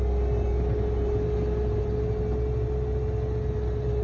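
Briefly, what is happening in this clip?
Earthmoving loader's diesel engine and hydraulics running steadily, heard from inside the cab: a steady whine over a deep rumble.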